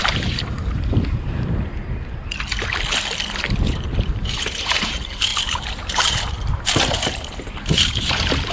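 A hooked jack thrashing at the surface beside a kayak, splashing in several short bursts over a steady low wind rumble on the microphone.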